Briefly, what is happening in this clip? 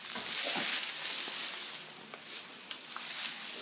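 American Guinea Hog piglets, three days old, shuffling in straw bedding: a steady rustle of straw with faint short piglet grunts now and then.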